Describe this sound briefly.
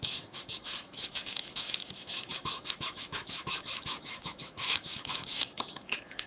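Playing cards being handled and worked by hand on a cutting mat: scattered light clicks and rustles.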